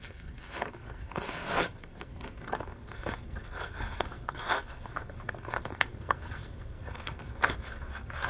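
Packaging of a hermit crab climbing branch being handled and opened by hand: irregular clicks, crinkles and scrapes, with a longer rustle about one and a half seconds in, over a steady low rumble.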